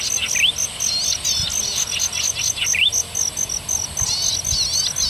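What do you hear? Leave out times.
Golden-headed cisticola singing.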